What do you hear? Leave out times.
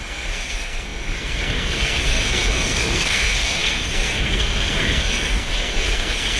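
Wind buffeting a kitesurfer's body-mounted action camera as the board skims over choppy water: a steady low rumble under a hiss of spray and chop that swells now and then.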